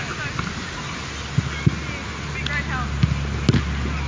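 An Australian rules football kicked off a boot: one sharp, loud thud near the end, with a couple of softer thumps a couple of seconds before it.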